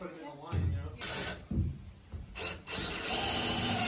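Cordless drill driving screws into wooden wall framing, fastening a stud: a short run about a second in, a couple more brief ones, then a longer steady run near the end.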